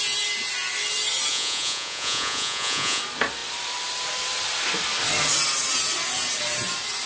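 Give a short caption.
Abrasive rubbing on wood, as in sanding a turned wooden railing.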